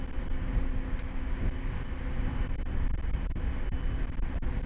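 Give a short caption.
E231 series electric train running at speed, heard from inside the car: a continuous rumble of wheels on rails with steady motor hum.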